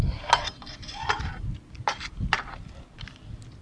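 A handful of light, scattered clicks and clinks of fishing tackle being handled.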